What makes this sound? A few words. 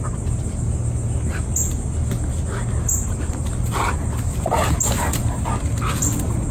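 dog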